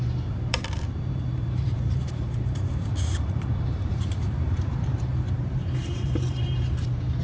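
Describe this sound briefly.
A few sharp metallic clinks of small metal pieces being handled or set down.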